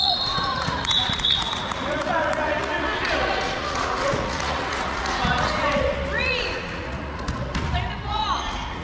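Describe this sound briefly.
A basketball dribbling and bouncing on a hardwood gym floor, with players' shoes squeaking and people calling out, echoing in a large hall.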